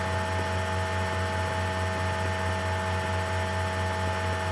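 Steady low electrical hum with a few fixed higher tones over an even hiss, unchanging throughout.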